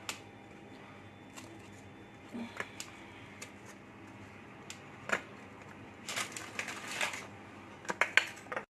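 Hands breaking biscuits and setting the pieces into glass dessert cups: scattered small clicks and taps of biscuit against glass, bunched in the second half.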